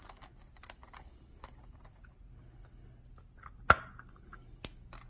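Light clicks and ticks of a small screwdriver and screws against the plastic case of a Stratus 2S ADS-B receiver as its battery-half screws are worked out. One sharp click about four seconds in, and a smaller one about a second later.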